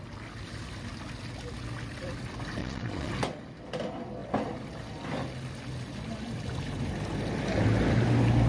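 An engine running steadily with a low, even drone that grows much louder about seven and a half seconds in. A few sharp knocks come near the middle.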